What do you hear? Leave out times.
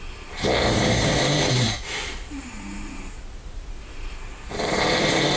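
A person snoring loudly.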